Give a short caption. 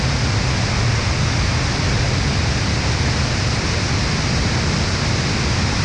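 Steady rush of wind over an action camera mounted outside on the wing of an Aeroprakt A22 ultralight in flight, an even noise heaviest in the low end and unchanging throughout.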